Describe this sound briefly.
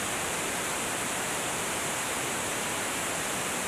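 Steady rush of airflow over a camera mounted outside on the wing of a light aircraft in flight.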